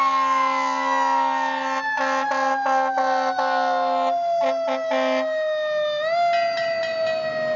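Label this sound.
siren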